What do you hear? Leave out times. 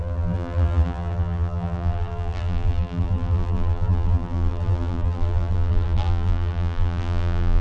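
Car driving through city streets.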